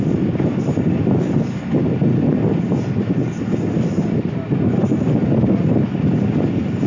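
Loud, steady rumble of a moving passenger train, its coach wheels running on the rails, heard from an open window of the coach.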